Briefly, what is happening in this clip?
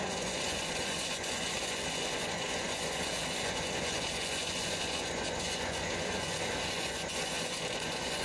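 Flux-core wire-feed welding arc sizzling steadily without a break as a continuous bead is laid on structural steel plate.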